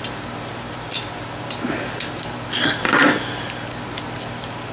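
Scattered light clicks and taps of small objects being handled on a tabletop, with a louder clatter a little past halfway.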